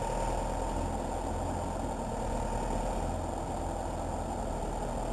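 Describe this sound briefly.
Skid-steer loader's engine running steadily while it works, with a low rumble and a constant drone.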